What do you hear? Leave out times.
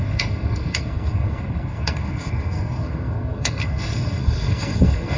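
A ratchet and socket turning transmission pan bolts.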